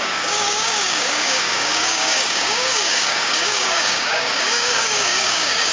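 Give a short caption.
Indistinct voices talking over a loud, steady hiss of background noise; no engine is running.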